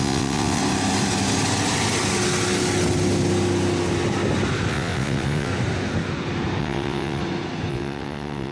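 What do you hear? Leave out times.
British Rail Class 150 Sprinter diesel multiple unit 150267 running past along the platform.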